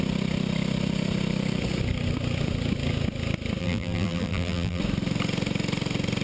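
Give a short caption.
Racing kart engine running hard on board the kart, its note rising and falling slightly with engine speed.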